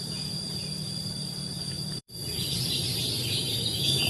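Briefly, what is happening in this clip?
Outdoor forest ambience: a steady high-pitched insect drone over a low hum.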